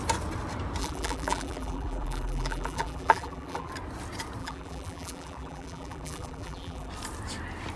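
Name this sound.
air filter cover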